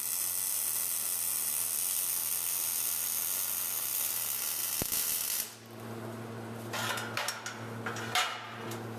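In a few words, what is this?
welder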